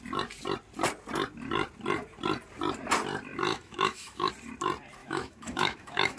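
Fattening pig in a metal crate grunting over and over, short grunts about three a second.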